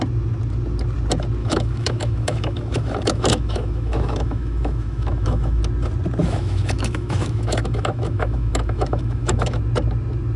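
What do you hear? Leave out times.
Irregular clicks, taps and light rattles of metal and plastic parts being handled as a zip-tied, compressed clutch spring is worked into a car's clutch pedal assembly, over a steady low hum.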